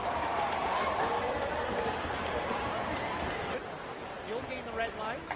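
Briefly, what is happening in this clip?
Hockey rink sound of a goal: a sharp crack of the puck off the post.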